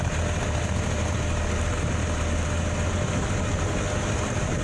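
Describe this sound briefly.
Motorcycle engine running while riding slowly.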